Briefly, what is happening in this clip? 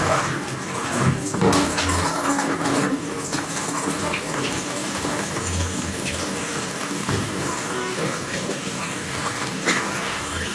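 Water splashing and sloshing in a plastic bucket as a garment is washed by hand and lifted out dripping, in irregular surges.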